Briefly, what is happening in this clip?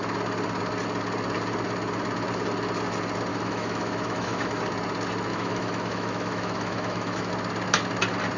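Film projector running: a steady mechanical whir and clatter over a low hum.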